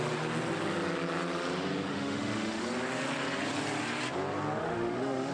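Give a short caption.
Several race car engines running together, revving up and easing off in overlapping rises and falls of pitch as the cars accelerate and slow through the course.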